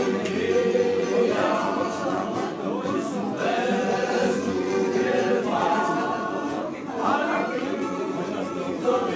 Bratislava, Drevená dedina - Trampský večer - Tramp evening
Every wednesday evening Bratislava‘s Tramps are gathering in some of the few remaining long standing pubs to celebrate their tradition, drinking and singing together.